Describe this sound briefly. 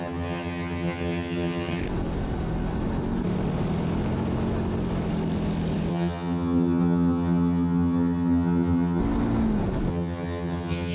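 ATV engines running over rough ground, the engine note rising and falling again and again as the throttle is opened and eased.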